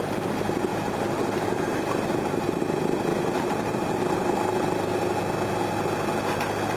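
Single-engine light aircraft's piston engine and propeller, heard from inside the cockpit, running steadily while the plane taxis onto the runway.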